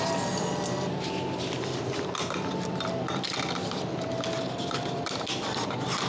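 Vending machine bill acceptor clicking and rattling as a banknote is pushed into its slot and handled, over a steady low hum from the machines. The machine won't take the note, an old-series 1,000-yen bill.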